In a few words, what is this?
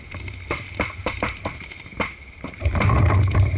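paintball marker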